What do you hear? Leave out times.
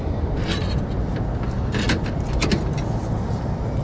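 Steady low rumble of a vehicle engine running.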